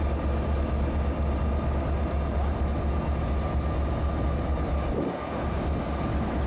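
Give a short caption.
Heavy diesel engine running steadily at a low rumble during a crane lift of a derailed locomotive.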